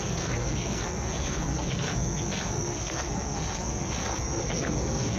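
Steady high-pitched chorus of summer insects, with footsteps on the trail about twice a second.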